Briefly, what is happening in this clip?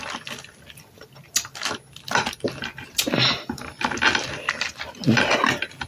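Close-up eating sounds of boiled crawfish: chewing.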